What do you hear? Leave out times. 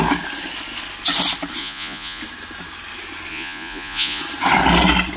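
A shovel scraping and scooping in wet sandy soil: a handful of separate scrapes and scoops.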